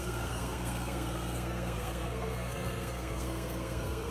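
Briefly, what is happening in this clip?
Heavy diesel earthmoving machinery running steadily.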